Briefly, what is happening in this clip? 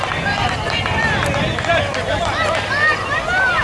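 Overlapping voices of young players and onlookers calling out and chattering at a distance.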